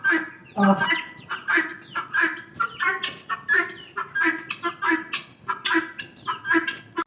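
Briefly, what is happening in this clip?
Guineafowl calling.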